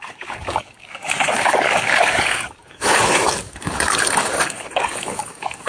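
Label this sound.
water splashing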